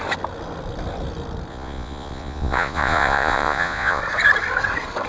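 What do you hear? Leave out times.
Mountain bike rolling over brick paving: a low rumble with scattered sharp knocks and rattles from the bike.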